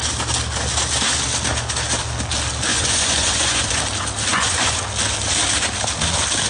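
Two dogs wrestling in snow and dry leaves: paws and bodies crunching and rustling, with a few sharper scuffs about a second and a half, two and a half and four and a half seconds in.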